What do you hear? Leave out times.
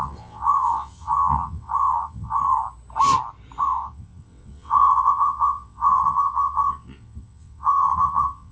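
Zebra dove cooing: repeated short bursts of fast, staccato trilled coos.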